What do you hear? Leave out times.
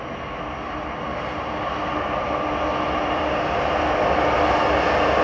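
Union Pacific diesel-electric freight locomotives hauling a train, their engines droning with a steady hum and growing steadily louder as they approach and come alongside.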